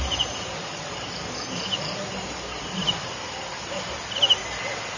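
Crickets chirping faintly: short chirps of two or three quick pulses, about one every second or so, over a low steady hiss.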